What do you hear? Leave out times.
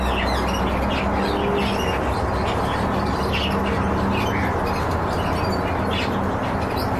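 Cage birds chirping: many short, scattered high calls over a steady low hum.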